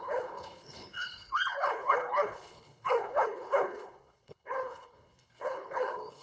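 Dogs barking and yipping in short repeated bursts, several volleys with brief pauses between them.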